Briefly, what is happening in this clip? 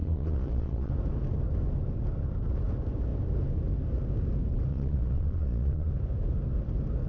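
Steady low rumble of a motorcycle at cruising speed: engine drone mixed with wind rush over the microphone.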